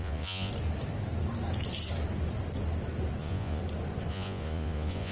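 Scattered light clicks and rustles of a used CNC ball-screw module being handled, over a steady low hum.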